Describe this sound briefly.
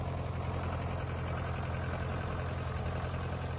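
1958 Fordson Major tractor engine idling steadily.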